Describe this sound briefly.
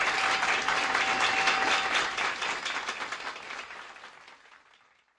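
Audience applauding, many hands clapping at once.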